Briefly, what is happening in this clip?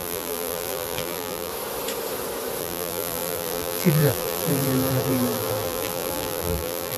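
Steady insect buzzing throughout.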